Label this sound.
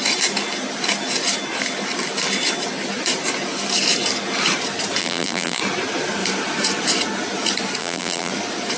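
paper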